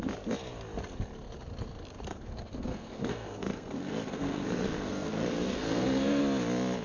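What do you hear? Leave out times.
Yamaha dirt bike engine being ridden on a rough trail, its pitch repeatedly rising and falling with the throttle.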